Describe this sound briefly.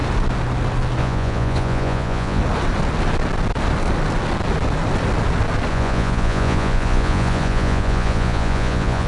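Heavy wind noise rushing over the microphone of a moving Vespa GTS scooter, with its single-cylinder engine running low underneath.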